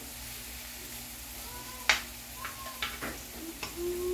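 Eggs and tomatoes frying in a frying pan with a steady low sizzle, while a metal spoon scrapes and taps against the pan a few times, the sharpest tap about two seconds in.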